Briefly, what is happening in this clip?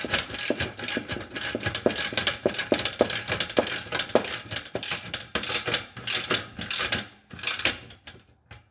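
Socket ratchet clicking rapidly as nuts are tightened on a folding loading ramp's bolts, in long runs broken by short pauses.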